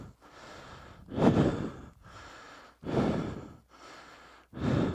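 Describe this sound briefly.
A man breathing hard from exertion.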